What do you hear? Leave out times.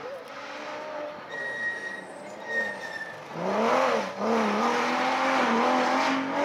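Porsche Cayman rally car coming into a hairpin with a brief high tyre squeal.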